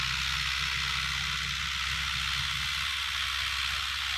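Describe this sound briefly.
Massey Ferguson 185 tractor's diesel engine running steadily under load while it pulls a rotary tiller through the soil, with a steady mechanical clatter.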